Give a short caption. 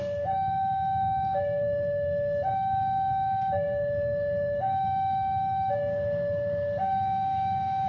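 Level-crossing warning alarm repeating a two-tone high-low chime.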